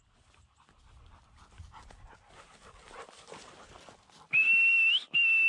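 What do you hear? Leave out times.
A bird-dog handler's whistle blown in three loud blasts.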